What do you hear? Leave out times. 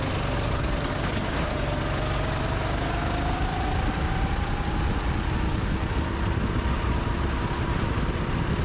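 Go-kart engine heard onboard, its pitch repeatedly rising and falling as it accelerates and backs off, over a steady rushing noise.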